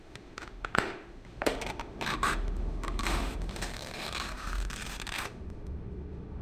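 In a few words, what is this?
kitchen motor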